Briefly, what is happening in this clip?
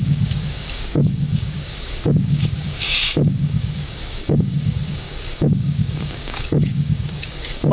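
Pile driving.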